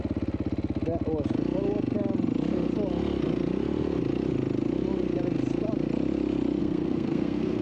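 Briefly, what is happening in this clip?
Enduro dirt bike engine running close to the rider's camera, holding a fairly steady note with a few brief revs.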